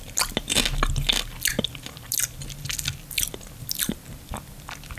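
A person chewing Frito-Lay Mike Popcorn: faint, irregular crunches of the popped kernels.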